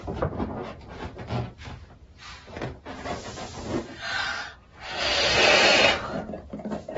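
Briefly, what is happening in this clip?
Hands rubbing and handling a large inflated latex balloon, with short scratchy squeaks and brushing sounds.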